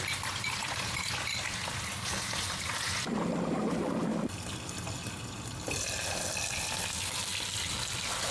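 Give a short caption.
Kitchen cooking sounds over a series of short cuts: pork slices sizzling in a frying pan and water boiling in steel pots on a gas stove.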